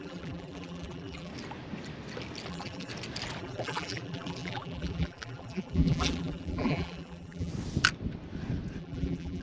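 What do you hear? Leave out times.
Wind on the microphone and choppy water lapping, a steady rushing noise.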